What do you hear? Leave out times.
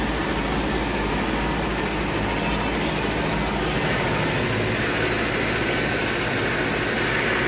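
McCormick C100 Max tractor's diesel engine running steadily under load while pulling a five-bottom reversible plough, heard from the driver's seat.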